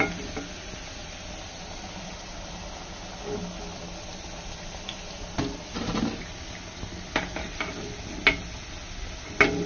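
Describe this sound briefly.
Batter-coated cauliflower florets deep-frying in hot oil, a steady sizzle. Scattered sharp clinks of a slotted metal spoon against the kadai and plate as the fried pieces are lifted out.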